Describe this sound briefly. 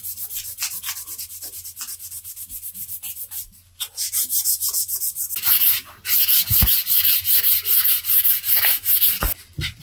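Hand sanding: quick back-and-forth strokes of abrasive over wood, with short pauses between runs.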